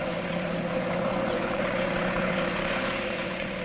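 Tractor-mounted mechanical cotton picker running, a steady engine-and-machinery drone with a low, even hum.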